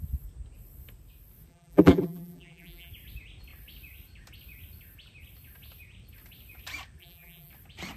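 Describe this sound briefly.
Birds chirping in a quick repeated phrase over a high, pulsing insect buzz.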